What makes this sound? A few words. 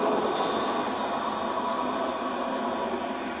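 tram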